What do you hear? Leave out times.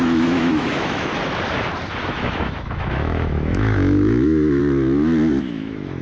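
Honda CRF450RX's 450cc single-cylinder four-stroke engine revving hard, its pitch rising and falling again and again as the rider shifts and works the throttle at race pace, with wind rushing over the bike-mounted microphone. The revs drop off briefly several times where the throttle is chopped.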